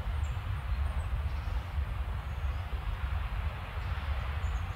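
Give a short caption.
Steady low rumble and hiss of outdoor ambience, with a few faint, very short, high chirps of small birds scattered through it.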